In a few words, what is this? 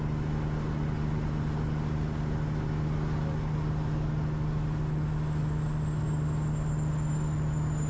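truck engine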